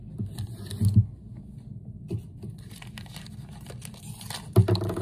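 Crinkling and tearing of a small plastic wrapper being handled and opened by hand, with a couple of low bumps about a second in and near the end.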